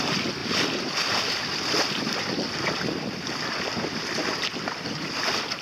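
Wind buffeting the microphone out at sea, with choppy water splashing and lapping around the boat in short irregular slaps.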